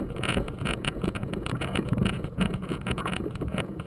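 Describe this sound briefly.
Mountain bike rolling over a bumpy dirt singletrack: tyre noise on the dirt with continual irregular rattles and knocks from the bike over the bumps.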